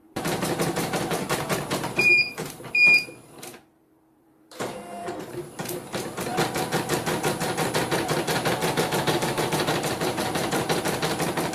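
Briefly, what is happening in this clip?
Portable computerized embroidery machine stitching at speed, a fast run of needle strokes, as it is test-run after a power supply repair.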